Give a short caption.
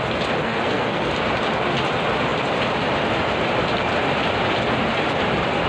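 Heavy rain falling steadily on tiled roofs and the ground: a dense, even hiss of rain with a fine patter of drops.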